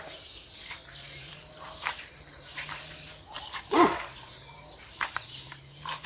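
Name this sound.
dog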